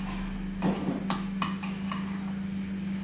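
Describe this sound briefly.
Metal chopsticks clicking and tapping against dishes in scattered light strikes.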